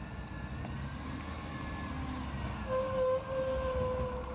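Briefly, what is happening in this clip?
Garbage truck approaching.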